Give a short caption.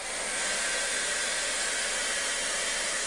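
Handheld hair dryer running steadily, blowing air onto wet acrylic pour paint.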